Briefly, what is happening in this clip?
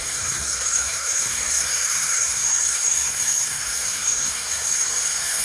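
Twin 90 mm electric ducted fans of a radio-controlled F-35B VTOL model whining steadily while it hovers, the pitch wavering a little as the fans adjust.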